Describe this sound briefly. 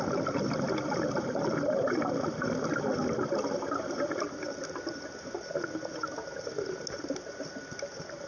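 Scuba diver's regulator breathing heard underwater: a faint hiss on each inhale.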